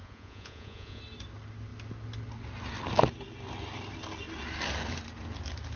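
Battery-powered remote-control toy monster truck driving across a tile floor, its small electric motor and gears whirring as it speeds up and slows, with one sharp knock about three seconds in.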